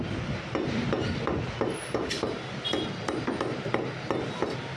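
Butcher's cleaver chopping goat meat and bone on a chopping block: rapid, even chops at about three a second, with an occasional bright metallic click.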